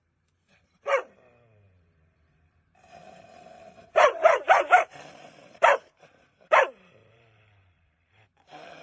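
A caged tan dog barking aggressively: one bark about half a second in, a quick run of four barks around the middle, then two more single barks about a second apart.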